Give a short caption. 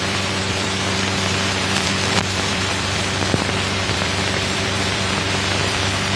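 Steady hiss and low hum of an old film soundtrack carrying no recorded sound, with scattered clicks and pops from wear on the film.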